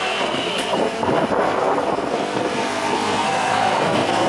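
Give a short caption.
Boeing 737's twin turbofan engines running at taxi power as the airliner rolls along. A steady rushing noise.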